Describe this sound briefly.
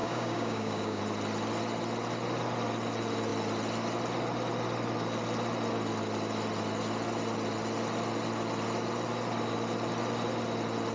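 Valtra 8400 tractor's diesel engine running steadily under load, driving a precision forage chopper, its pitch wavering slightly, heard close to the upright exhaust stack, with a steady high whine over it.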